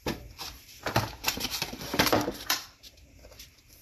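Light clicks, knocks and rustles of cardboard packaging and accessories being handled and packed back into a phone box, stopping about three seconds in.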